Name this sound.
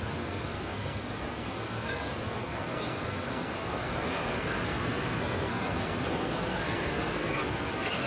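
ocean waves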